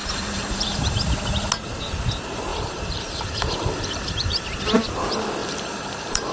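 Swallows twittering faintly as they skim low over a pond: scattered short high chirps. Two sharp clicks stand out above them, one about one and a half seconds in and one near the end.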